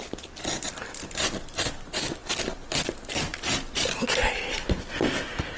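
Utility knife slicing through packing tape on a cardboard box: a string of short scratchy cuts and ticks, a few a second, with the sharpest snap about four and a half seconds in.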